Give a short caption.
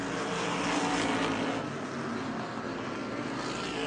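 Race cars' engines running at racing speed as a pack laps the track.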